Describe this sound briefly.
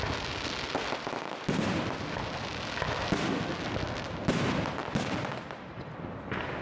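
Aerial firework shells fired from mortars bursting in rapid succession.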